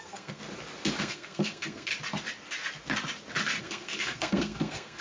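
Siberian husky puppy lapping water from a plastic bowl: quick, irregular wet clicks and splashes, with one louder knock just past the middle.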